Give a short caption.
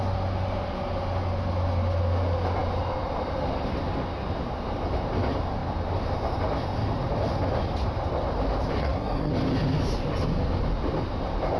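Tokaido Line commuter train heard from inside the carriage while running.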